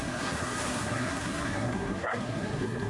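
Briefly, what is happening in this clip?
A motorboat's engine running steadily under wind and the splash of choppy water.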